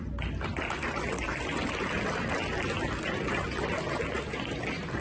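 Steady crowd hubbub from an audience, with many small clicks and knocks running through it.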